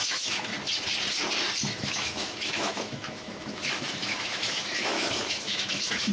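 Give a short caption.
Two-week-old Border Collie puppies suckling at their mother: a rapid run of soft wet clicks and smacks, with the odd small whimper.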